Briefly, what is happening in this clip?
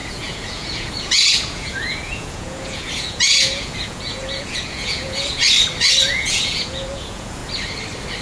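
Several wild birds calling at once.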